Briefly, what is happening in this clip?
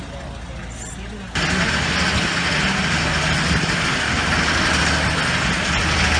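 Engine and road noise heard from inside a moving public-transit vehicle.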